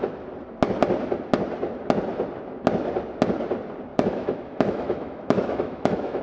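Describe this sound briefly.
Aerial fireworks display.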